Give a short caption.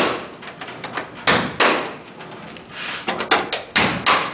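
Irregular hammer blows on a tool held against a Cessna 180's thin aluminium wing skin, the sheet ringing and rattling as it is knocked and worked loose during the wing tear-down.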